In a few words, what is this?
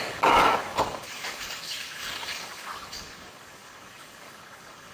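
mortar and pestle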